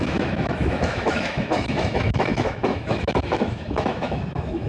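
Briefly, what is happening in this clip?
Passenger train coaches running along the track, heard close from an open coach doorway: a steady rumble of the wheels with rapid clickety-clack over the rail joints, the clicks thickest in the first two-thirds.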